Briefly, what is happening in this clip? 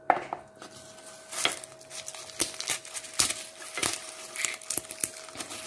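Garlic cloves being peeled by hand with a small kitchen knife: papery skins crackling and rustling, and the blade clicking and scraping against the cloves in many short, irregular ticks.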